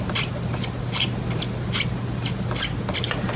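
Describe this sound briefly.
Pin vise (hand drill) with a fine bit being twisted into cast resin, drilling a pin hole.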